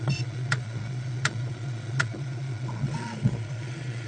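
Prusa Mini 3D printer running with a steady hum, and a sharp click about every three-quarters of a second from the extruder skipping, which points to a nozzle temperature too low for this PLA+ to flow. A short rising tone from the printer's motors sounds about three seconds in.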